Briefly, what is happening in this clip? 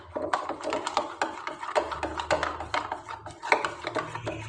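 Metal spoon stirring a thick custard-powder and milk-powder paste in a ceramic bowl: quick, repeated clinks and scrapes against the bowl, pausing a few times.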